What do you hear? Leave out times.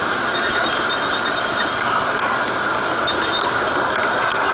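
LGB G-scale model streetcar running along garden-railway track: a steady whir from its small electric motor and gearing, with scattered light clicks of the wheels over the rail joints.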